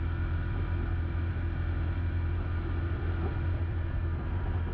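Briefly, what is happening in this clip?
Engine of a snow vehicle heard from aboard while it is being ridden steadily across snow.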